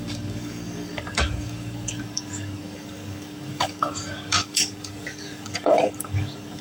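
Knife cutting unripe plantain into small pieces: a few scattered faint clicks and taps, the loudest about six seconds in, over a faint steady hum.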